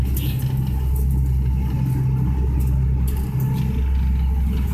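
Steady low drone of a boat's engine under way, heard from on deck, with a few brief gusts of wind noise on the microphone.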